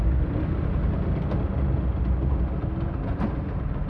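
City street traffic noise: a steady low engine rumble from motor vehicles, with a couple of faint clicks.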